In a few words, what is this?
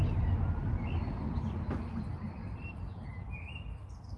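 birds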